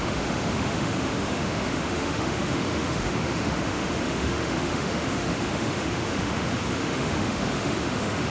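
Ocean surf breaking on a sandy beach: a steady, even rushing noise with no single wave standing out.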